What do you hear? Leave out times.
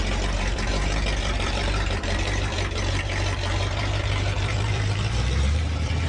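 1974 Chevrolet C60 dump truck engine idling steadily.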